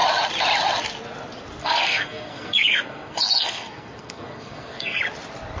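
Budgerigars calling: a string of short, harsh squawks and quick falling chirps, about five in all.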